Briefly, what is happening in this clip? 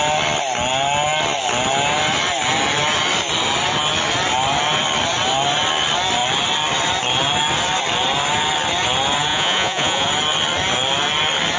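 Large two-stroke chainsaw running under load as it rips lengthwise along a log.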